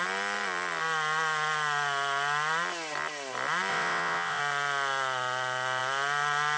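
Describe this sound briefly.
Ported Jonsered 2036 two-stroke chainsaw at full throttle cutting through a log, its engine pitch sagging several times under the load of the cut and climbing back. The saw is tuned a bit rich, with the carburettor not yet fine-tuned after the porting work.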